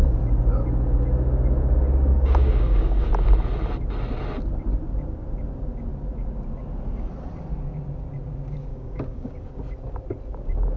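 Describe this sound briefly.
Car cabin noise while driving through town: a low engine and road rumble that grows louder and eases off as the car speeds up and slows, with faint talk in the background.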